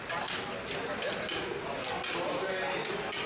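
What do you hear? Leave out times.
Indistinct chatter of people in a large hall, with irregular sharp clicks and metallic clinks scattered throughout, typical of gear and steel training swords being handled between bouts.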